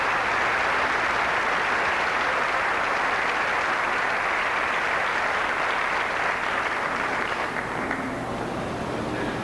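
Audience clapping, a steady even applause that dies away about eight or eight seconds in.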